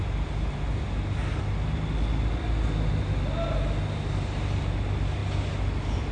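Coach bus diesel engine running steadily with a low hum as the bus pulls slowly out of its parking bay.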